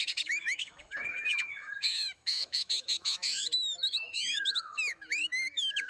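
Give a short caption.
Many caged songbirds in an aviary calling and singing at once: a dense, continuous chorus of overlapping chirps, trills and whistles.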